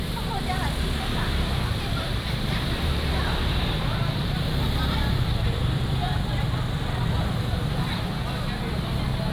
和美鎮公有市場, Changhua County - Walking in the indoor market
Walking in the indoor market